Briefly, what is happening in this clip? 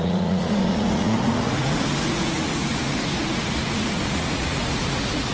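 An alcohol-burning light super stock pulling tractor engine runs at full throttle under sled load. Its pitch climbs and wavers.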